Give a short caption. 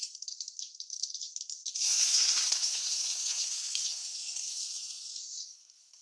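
Hot oil sizzling in a metal kadhai.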